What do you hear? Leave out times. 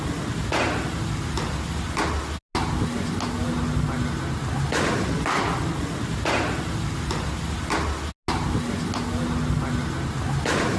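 Hard fastballs smacking into catchers' mitts: two sharp pops close together.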